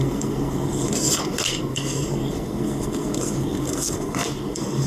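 A deck of glossy holographic tarot cards being shuffled and handled, giving a few soft card flicks and snaps about one and a half seconds in and again about four seconds in.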